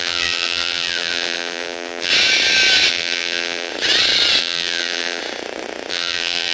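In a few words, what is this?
toy gear train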